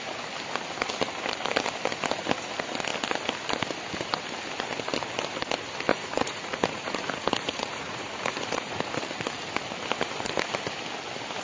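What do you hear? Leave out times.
Steady heavy rain, with many sharp drop hits standing out from the even hiss.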